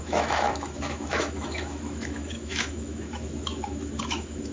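Cardboard phone-box packaging being handled and opened: soft rustles and a few light clicks and taps, the loudest about half a second and just over a second in.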